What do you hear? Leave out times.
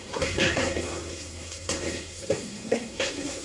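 A metal spatula scraping and clinking against the sides and bottom of an aluminium pot, about ten irregular strokes, as small fried omena fish are stirred. A light frying sizzle runs underneath.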